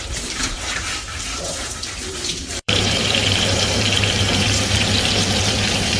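Seasoned chicken breasts sizzling in hot oil in a frying pan, a steady hissing that starts suddenly about two and a half seconds in, over a steady low hum. Before that, a quieter stretch of faint noise.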